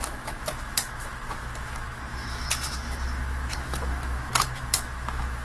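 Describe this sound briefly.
Scissors snipping through cardstock, faint and intermittent.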